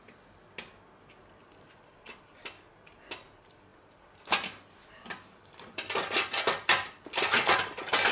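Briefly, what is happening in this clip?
Metal tongs scraping and clinking against a stainless-steel roasting tray while a roast chicken is pulled apart.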